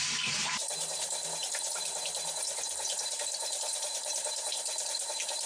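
Water sloshing and splashing in a glass tank as a LEGO wave-generator paddle drives waves onto a sand beach. About half a second in, the sound changes abruptly to a fizzing, crackling wash of many small splashes.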